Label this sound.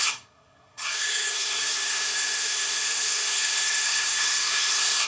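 cordless driver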